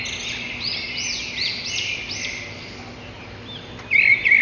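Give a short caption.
African wild dogs twittering.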